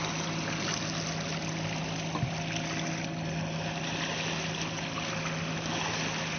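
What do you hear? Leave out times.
Small waves lapping along the river shore, a steady watery hiss.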